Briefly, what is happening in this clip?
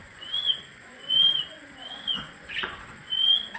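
Caged parakeets.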